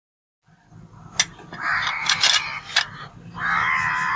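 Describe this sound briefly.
Two stretches of scraping as a slotted wooden handle block is slid along a sword's tang.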